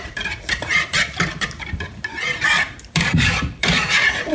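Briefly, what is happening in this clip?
Kitchen utensils and dishes clinking and clattering as the mixture is stirred, in irregular knocks and scrapes with a few louder clatters.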